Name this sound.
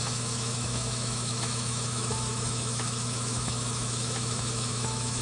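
water tap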